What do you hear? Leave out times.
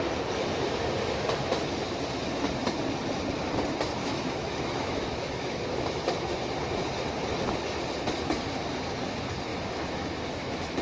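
Vintage streetcar heard from on board.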